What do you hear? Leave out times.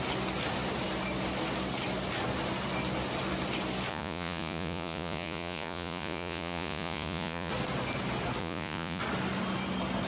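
Large three-layer paper bag making machine running: a steady mechanical hum and clatter.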